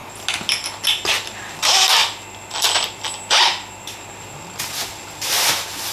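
Handling noises from a cordless drill and drill bit: a string of short, irregular clicks and knocks, the loudest about two seconds in.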